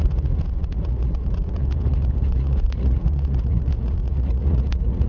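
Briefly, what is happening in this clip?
Steady low rumble of a car driving, road and engine noise picked up by a dash camera.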